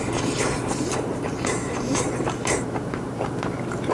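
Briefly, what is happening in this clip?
Close-up mouth sounds of a person gnawing and chewing braised meat off a pork rib bone, with small irregular clicks and smacks.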